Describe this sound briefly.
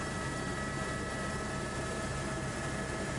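Helicopter in flight heard from inside the cabin.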